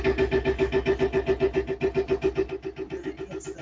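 A loud machine running with a steady, rhythmic pulse about nine times a second over a low hum.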